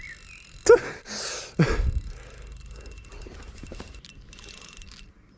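Spinning reel and rod handling while playing a large hooked pike: faint, quick ticking from the reel through the second half, with knocks and a low rumble of handling. A short voiced exclamation comes about half a second in.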